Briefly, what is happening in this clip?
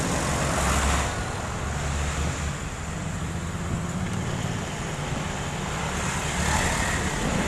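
Wind buffeting the phone's microphone on a moving motorcycle, over a low rumble of the motorcycle and road traffic.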